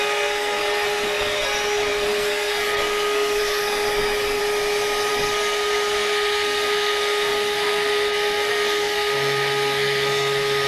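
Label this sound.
CNC router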